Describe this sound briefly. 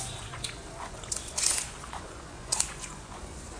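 Fresh moringa (malunggay) sprigs crackling and rustling as they are handled and eaten raw, in scattered short crisp bursts.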